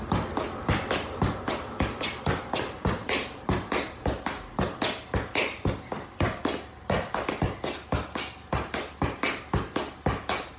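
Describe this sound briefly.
Soccer ball being juggled on the feet.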